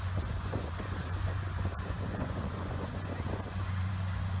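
John Deere 9400 four-wheel-drive tractor's Cummins N14 diesel engine droning steadily under load as it pulls a wide field harrow, with wind buffeting the microphone.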